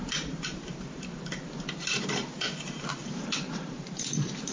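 Irregular light metal clicks and scrapes of a flathead screwdriver and magnet working a washer off the drive sprocket shaft of an 80cc two-stroke bicycle engine, with a quick run of clicks near the end.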